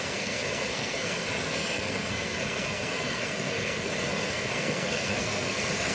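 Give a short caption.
Bugano/Zink Color Dream firework fountain burning: a steady rushing hiss of spraying sparks that grows gradually louder.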